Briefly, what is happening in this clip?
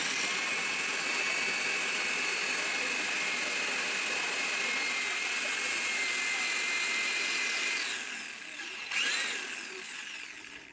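Corded electric drill boring into a ceramic-tiled wall.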